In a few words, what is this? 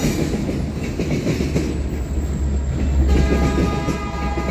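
freight train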